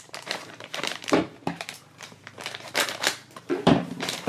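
Foil blind bag crinkling as it is opened and handled, an irregular run of crackles with a few louder crinkles.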